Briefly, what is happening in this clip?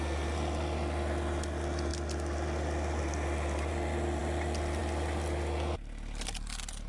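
Vermeer S925TX mini skid steer's engine running hard while its grapple tries to lift a heavy log that proves too heavy for it, with scattered cracking of wood and bark.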